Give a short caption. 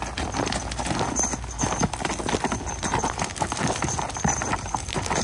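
Mule hooves clip-clopping as the working team walks and shifts about, a scatter of irregular light knocks.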